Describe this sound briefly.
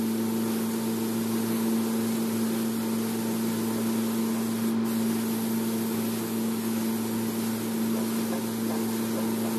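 Paint spray gun hissing as paint is sprayed onto a car, over a steady machine hum.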